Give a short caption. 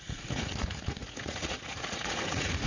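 Clear plastic bags of diamond painting drills crinkling as they are handled.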